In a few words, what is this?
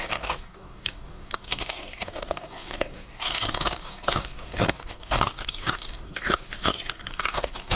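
ice chewing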